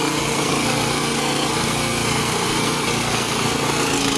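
Hydraulic log splitter's motor and pump running steadily, its tone shifting about four seconds in.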